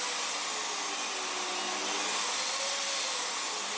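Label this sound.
vacuum cleaner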